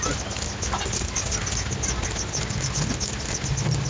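Dried red chillies being crushed between the fingers on a plate, a faint dry crackling made of many quick little ticks, with a soft thud near the end.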